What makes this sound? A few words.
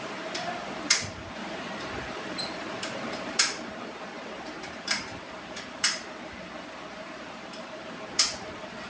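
clicks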